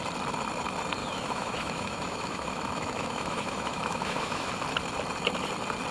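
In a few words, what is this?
roar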